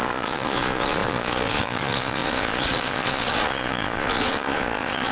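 Birds chirping, many short repeated chirps, over a steady low outdoor background rumble.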